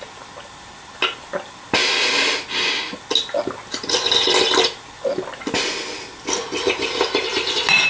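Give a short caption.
Milk being gulped and slurped from a large clear bowl tipped up to the mouth.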